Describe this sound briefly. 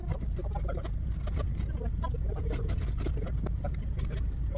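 Steady low rumble of a semi-truck's diesel engine idling, heard inside the cab, with plastic bags rustling and scattered clicks and knocks.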